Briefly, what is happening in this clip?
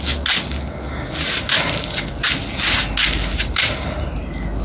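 Irregular clicks and scuffs of footsteps on brick paving, over a low rumble of the phone being handled.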